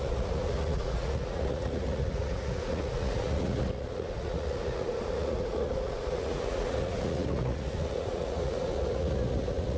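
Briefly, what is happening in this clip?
Longboard wheels rolling fast on asphalt, a steady hum under heavy wind buffeting on the microphone.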